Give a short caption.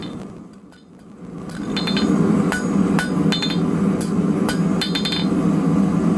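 Hand hammer striking a red-hot 12 mm round steel bar on an anvil, drawing the taper point of a ground anchor.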